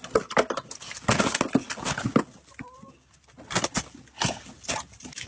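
Chickens beating their wings in a rapid, irregular flurry as a dog grabs them, with one short call about two and a half seconds in.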